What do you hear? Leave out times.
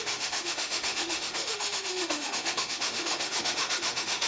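Needle file rasping across 3D-printed ABS plastic in rapid short strokes, dressing down a welded crack repair.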